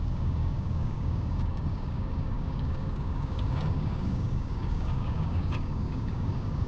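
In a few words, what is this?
truck engine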